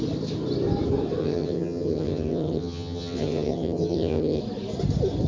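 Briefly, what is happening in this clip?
Domestic pigeons cooing continuously, many birds at once.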